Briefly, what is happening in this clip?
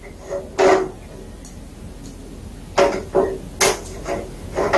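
Irregular clicks and knocks of a screwdriver and small metal parts against the sheet-metal backlight tray of an LG 42LN5400 LED TV, as the bolts holding the LED bar connector board are worked loose. The sounds come singly or in quick pairs, a dozen or so.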